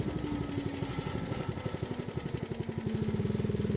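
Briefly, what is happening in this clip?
Mini bike's small engine running under way, its pitch rising and falling with the throttle.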